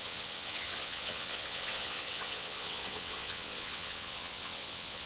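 Blended lemon juice being poured from a blender jug through a plastic mesh strainer into a bowl: a steady pouring sound over a constant hiss, with a few faint ticks.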